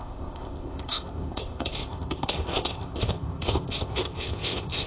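Hand ratchet clicking as it turns the nut at the base of a windshield wiper arm to take the arm off. The clicks start about a second in and come quick and even, about five a second.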